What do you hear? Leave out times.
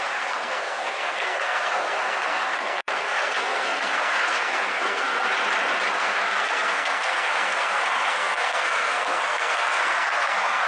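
Model train running along the layout's track: a steady rolling hiss of wheels on rails and the locomotive's motor.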